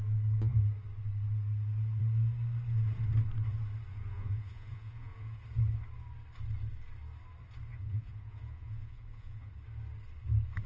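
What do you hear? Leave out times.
Off-road 4x4 driving slowly over a rough forest trail.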